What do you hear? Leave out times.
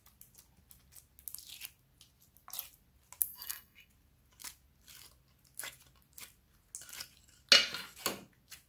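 Hands stretching, squeezing and pulling slime apart, making irregular short crackles and pops. The clear green slime is pried out of a plastic mould tray and squeezed.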